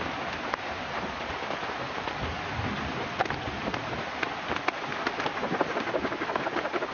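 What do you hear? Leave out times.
Jambolan plums rattling in a clear plastic container as it is shaken: a dense run of small clicks over a steady rain-like hiss.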